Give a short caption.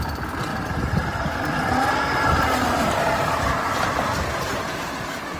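Wind buffeting the microphone on an open boat.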